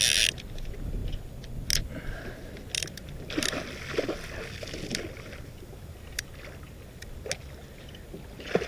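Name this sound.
water splashing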